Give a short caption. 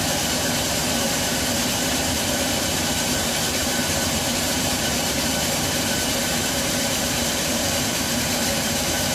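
Sawmill band saw headrig running with a steady, even machine drone and whine that does not change, the log on its carriage not yet in the blade.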